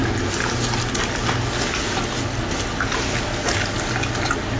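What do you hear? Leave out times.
A dog eating moist food from a bowl: wet chewing and smacking with irregular small clicks, over a steady low hum.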